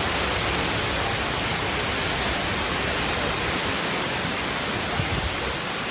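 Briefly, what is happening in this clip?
Wind and heavy rain of a category 2 tropical cyclone: a steady, unbroken rushing noise with no letup.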